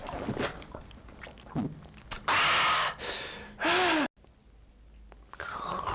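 Gulps of a drink swallowed from a can, then a loud, breathy gasp after swallowing and a short vocal sound that rises and falls in pitch. The sound cuts off suddenly about four seconds in.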